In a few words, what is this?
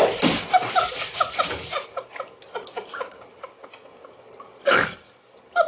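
water splash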